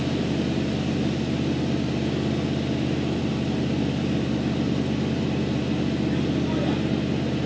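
1976 Chevy C65 log truck's engine idling steadily.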